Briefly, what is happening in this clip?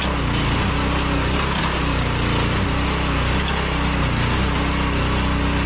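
An engine running steadily at one constant speed, with a few sharp metallic clanks and knocks over it.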